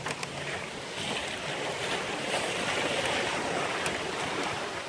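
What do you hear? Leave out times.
Choppy seas washing and splashing along the hull of a 19-foot sailboat under sail, with wind buffeting the microphone in uneven gusts.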